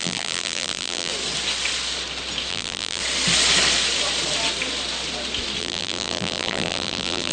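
Steady sizzling hiss of food frying on a kitchen stove, with a few light knocks of dishes.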